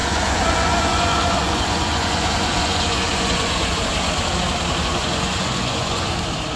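A 1991 Scania 143M's 14-litre V8 diesel running at low revs as the tractor unit pulls slowly away, a steady low rumble that fades gradually as it moves off.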